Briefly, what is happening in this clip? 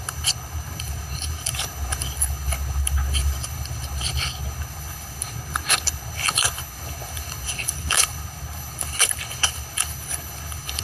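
Grosgrain ribbon being handled and folded by hand around a thin plastic plate: faint rustling with a handful of sharp clicks and taps scattered through, over a low steady hum.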